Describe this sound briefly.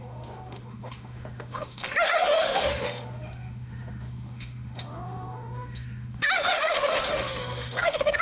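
A flock of laying hens foraging.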